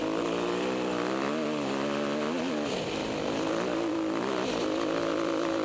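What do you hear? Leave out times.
Off-road motorcycle engine revving up and down as the rider works the throttle on a rough trail climb.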